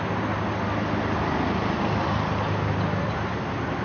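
Steady rushing noise that swells slightly about one and a half seconds in.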